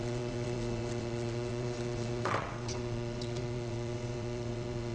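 Steady electrical mains hum, with one light tap about halfway through.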